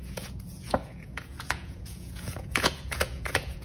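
Oracle cards being handled and drawn from the deck, with a scattering of soft clicks and taps as cards slide and are laid down.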